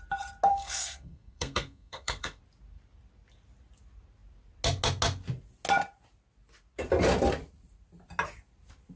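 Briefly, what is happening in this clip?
A spoon scraping and knocking against a metal cooking pan in quick strokes, the pan ringing with each one, as chicken curry is scraped out of it. The strokes come in several runs with short pauses between them.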